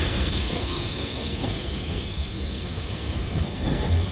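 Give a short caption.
A passenger train's brakes squeal in several high tones as it comes to a stop.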